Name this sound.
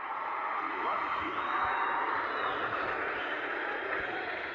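audience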